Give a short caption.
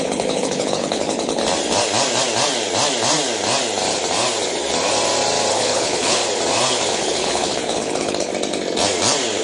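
Freshly rebuilt Stihl MS 201 TC top-handle chainsaw's two-stroke engine being test-run.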